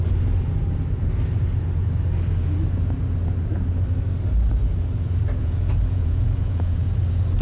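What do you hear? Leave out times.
Hydraulic excavator's diesel engine running steadily under working load, heard from inside the cab as a loud, constant low drone.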